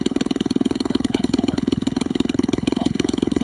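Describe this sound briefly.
Engine of a large radio-control model airplane idling steadily.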